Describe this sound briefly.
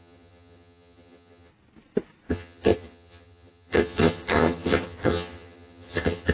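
Metal spoon scraping and clinking against a stainless steel pan as thick onion-tomato masala is stirred.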